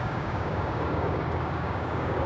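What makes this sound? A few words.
traffic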